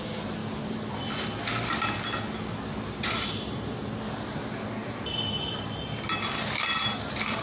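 Hot oil sizzling briefly as deep-fried rice murkul are lifted from a wok, then a metal skimmer clinking and scraping against cookware in a few short clusters, loudest about six and a half seconds in.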